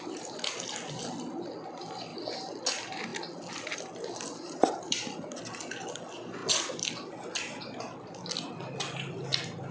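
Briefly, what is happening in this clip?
Eating sounds: chewing and lip smacking with many irregular wet clicks, as roast chicken and pork are pulled apart by hand and eaten.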